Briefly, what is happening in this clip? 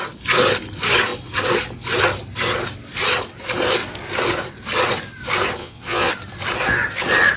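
Hand milking a cow into a steel pail.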